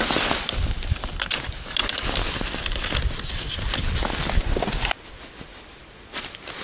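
Rustling and scattered clicks of a person handling a plastic tackle box on the ice, over a low rumble that stops suddenly about four and a half seconds in, after which it is quieter.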